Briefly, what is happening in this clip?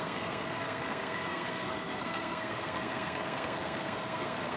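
Helicopter in steady flight, heard from inside the cabin: a constant loud drone of rotor and engine with steady whining tones over it.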